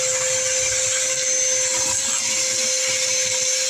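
Vacuum cleaner running steadily with a constant whine, its hose nozzle sucking dirt and weed debris off a truck's floor mat.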